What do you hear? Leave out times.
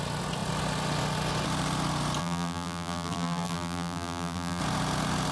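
Small petrol engine on a Graco LineLazer 250 MMA 98:2 airless road-line striping machine, running steadily at a constant speed.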